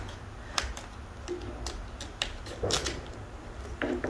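Duct tape being wound by hand around a spear's rubber head and rattan shaft: faint crinkling with scattered small clicks.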